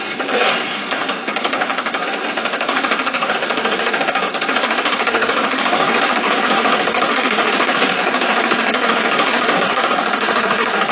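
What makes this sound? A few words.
motorcycle engine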